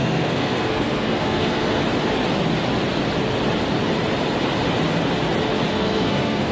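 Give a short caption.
Machinery of a French fries production line running: a steady, loud, even rushing noise with a faint hum underneath.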